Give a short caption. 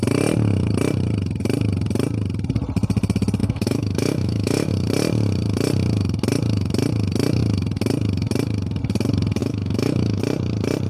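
Honda CG125's single-cylinder four-stroke engine running steadily through an original Honda chrome silencer, with an even, pulsing exhaust beat.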